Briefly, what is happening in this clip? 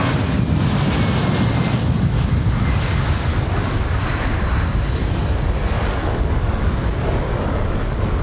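A Boeing 757 freighter's twin jet engines at takeoff thrust.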